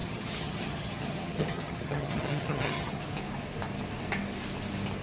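Metal utensil stirring food in a stainless steel sauté pan, with scattered clinks and scrapes against the pan, over a steady low machine hum.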